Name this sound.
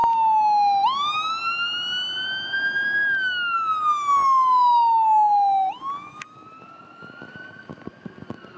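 ambulance siren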